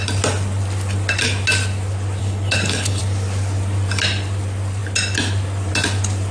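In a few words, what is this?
cutlery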